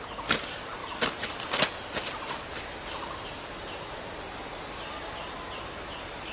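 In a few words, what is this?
grass rustling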